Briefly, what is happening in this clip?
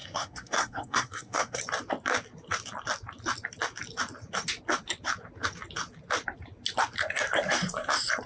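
Close-miked chewing and crunching of stuffed green chili kimchi.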